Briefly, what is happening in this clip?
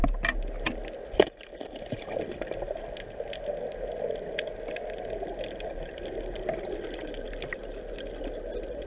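Underwater water noise heard through a diving camera: a steady muffled rush of moving water with many scattered clicks and knocks.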